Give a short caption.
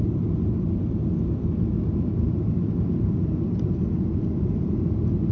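Inside the cabin of a jet airliner during takeoff and initial climb: the engines at takeoff power and the rushing air make a steady, loud low rumble.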